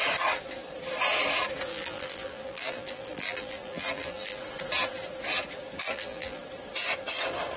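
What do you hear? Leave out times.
Black Sharpie felt-tip marker drawing on paper.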